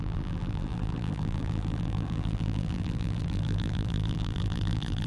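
Engine of a vintage 1920s-style sedan running at a low idle as the car rolls slowly past. A faster, clattery ticking grows in about halfway through as it comes closest.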